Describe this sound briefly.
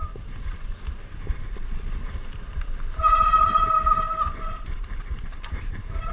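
Mountain bike ridden fast down a rough dirt trail, heard from a camera on the rider: a steady rumble of wind and tyres with knocks and rattles over bumps. A high, steady tone rises out of it and fades several times.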